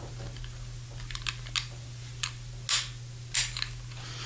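Light metallic clicks and ticks of a Colt 1903 Pocket Hammerless pistol being handled as its barrel is turned for takedown, with two sharper clicks about three seconds in, roughly half a second apart.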